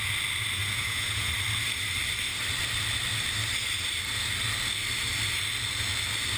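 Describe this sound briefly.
Freefall wind rushing over a GoPro camera: a steady, unbroken roar.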